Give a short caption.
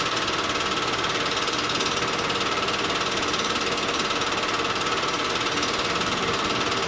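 8mm film projector running: a steady, rapid mechanical clatter from the film-advance mechanism with a constant whine under it.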